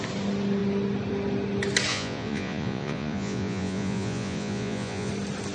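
Steady low hum with an even background hiss, and a single short click about two seconds in.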